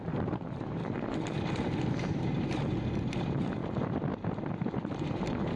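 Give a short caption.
Wind rushing over the microphone of a bicycle being ridden on a gusty day, an uneven, unpitched noise that swells and dips.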